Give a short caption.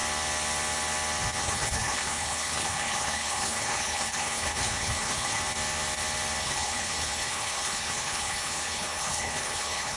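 Pressure washer running, its motor and pump whining steadily under the hiss of the spray rinsing foam off a doormat.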